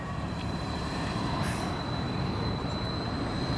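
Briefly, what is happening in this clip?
Street traffic from a trolleybus and a streetcar moving through an intersection, a steady rumble.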